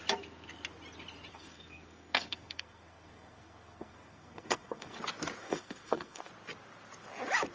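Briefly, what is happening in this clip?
Camp gear being handled and set up by hand: a string of knocks, clicks and rattles as a wooden slat table is fitted onto a tyre and pouches are pulled from a rack panel, with rustling in between.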